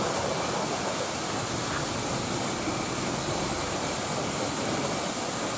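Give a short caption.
High-pressure washer jet blasting a truck's wheel and tyre: a loud, steady hiss of spray with water spattering off the rubber, rim and wheel arch.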